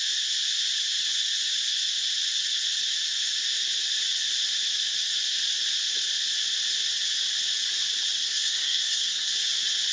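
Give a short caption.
A steady, unbroken chorus of insects: a high, shrill drone that holds an even level throughout.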